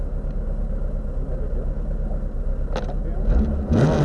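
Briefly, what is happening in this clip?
Volvo 940 rally car's engine heard from inside the cabin: idling steadily.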